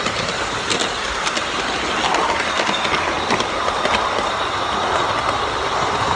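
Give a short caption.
Garden-scale model train rolling along its outdoor track, heard from on board.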